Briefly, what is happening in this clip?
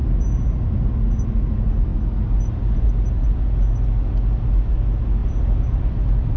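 2024 Ford Super Duty's 7.3 L gas pushrod V8 and its tyres heard inside the cab while driving onto and along the highway: a steady low engine and road rumble.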